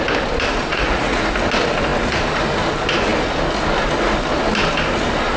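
Road bike pedalled on a Wahoo KICKR 2018 direct-drive smart trainer, spinning up toward 20 mph: a faint steady whir from the drivetrain and trainer, with scattered light ticks. It is heard through a lavalier mic, which hides most of the trainer noise.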